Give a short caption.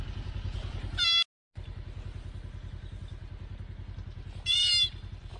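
A deer fawn bleating.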